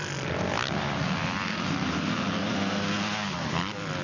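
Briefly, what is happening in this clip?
Several motocross bikes running on a dirt track, their engines revving up and dropping back again and again as the riders accelerate and back off, with the sound of more than one bike overlapping.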